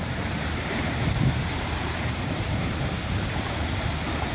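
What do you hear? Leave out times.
Broken river ice and slush moving downstream along the bank in a spring breakup: a steady hiss with a few faint cracks.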